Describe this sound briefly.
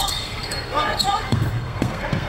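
Basketball bouncing on a hardwood gym floor, several scattered thumps, amid crowd voices echoing in a large gym.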